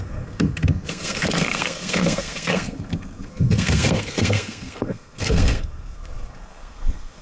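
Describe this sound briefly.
Tools and gear clanking, rattling and scraping in a work van's storage compartments as they are rummaged through.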